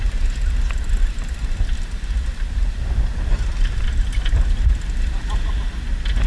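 Steady low rumble of wind and sea heard aboard a sportfishing boat, with one thump about four and a half seconds in; the sound cuts off suddenly near the end.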